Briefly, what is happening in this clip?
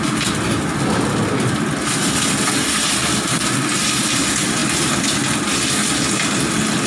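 Vegetables sizzling as they stir-fry in oil in a frying pan, stirred with a spatula.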